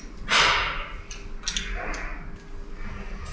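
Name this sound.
air rifle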